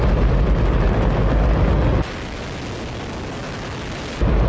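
Hydrogen-oxygen rocket engine firing on a test stand: a continuous deep rumbling roar. About two seconds in it drops to a quieter, thinner hiss for about two seconds, then the full rumble comes back.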